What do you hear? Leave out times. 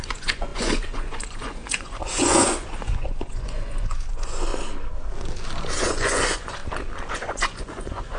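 Close-miked eating of spicy instant noodles.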